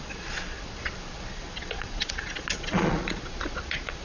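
Typing on a computer keyboard: a run of quick key clicks, thickening in the second half, with a brief low murmur about three seconds in.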